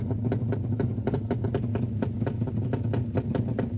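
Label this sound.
motorcycle engine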